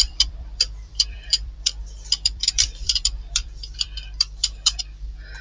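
Rubber brayer rolled back and forth over turquoise and white acrylic paint on a Gelli plate, the tacky paint crackling in quick, irregular clicks that die away about five seconds in.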